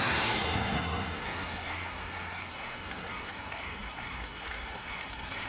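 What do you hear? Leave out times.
Japanese railway level-crossing warning bell ringing in a steady repeating kan-kan while the barrier lowers, over a constant hiss of rain.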